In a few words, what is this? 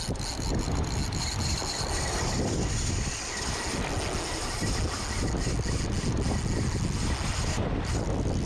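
wind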